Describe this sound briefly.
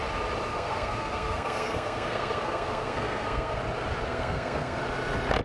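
Motorcycle riding at low speed: steady engine hum under wind and road noise on the microphone.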